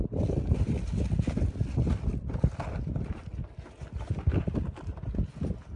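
Wind buffeting the microphone: an uneven low rumble without words.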